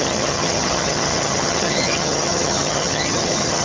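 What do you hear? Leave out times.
Steady high-pitched chorus of cicadas over the low rumble of a KiHa 47 diesel railcar moving away.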